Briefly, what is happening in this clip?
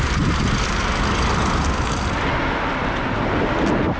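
Wind rushing over a bike-mounted camera's microphone, with road rumble from riding a bicycle over paving.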